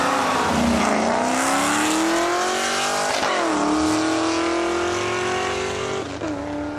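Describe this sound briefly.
A bolt-on Chevrolet Camaro and a Dodge Charger with the 392 Hemi V8 launching together in a street race and accelerating hard.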